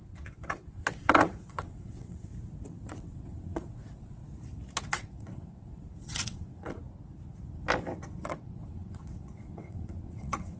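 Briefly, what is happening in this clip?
Steel crowbar prying boards off an old wooden pallet: irregular knocks and clicks of metal on wood as the slats are levered loose.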